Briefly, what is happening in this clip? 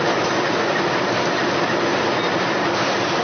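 General Electric diesel-electric locomotive engines running steadily during shunting, a constant low hum with a few faint light clicks.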